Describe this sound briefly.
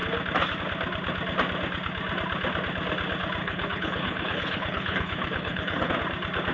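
An engine running steadily at an even speed, a constant hum with fast, even pulsing, with a few light clicks over it.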